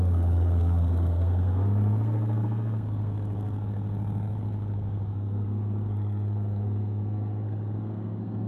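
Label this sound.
truck engine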